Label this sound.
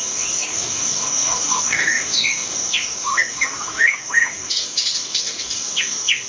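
songbird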